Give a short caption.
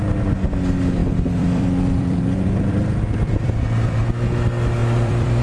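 Snowmobile engine running under way, heard from on board.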